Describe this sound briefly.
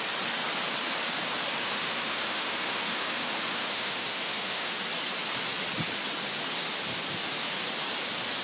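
Tall waterfall pouring down a rock face: a loud, steady rush of falling water.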